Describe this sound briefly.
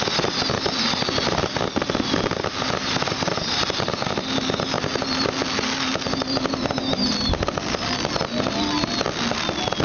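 Aerial fireworks display: dense, continuous crackling and popping of bursting shells with thick bangs, and high falling whistles repeating over the top.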